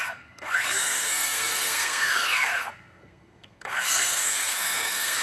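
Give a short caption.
DeWalt Flexvolt 60V cordless circular saw cutting through a 2x6 board in three runs: each time the motor spins up, the blade saws through the wood, and on trigger release it winds down fast with a falling whine.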